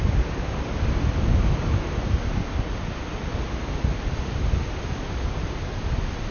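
Airflow buffeting a paraglider pilot's camera microphone in flight: a steady rushing noise, heaviest in the low end, rising and falling in gusts.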